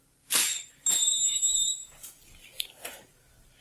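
A short burst of noise, then a high-pitched steady whine lasting just under a second, typical of a speedlight flash recharging after it fires, followed by a few faint clicks.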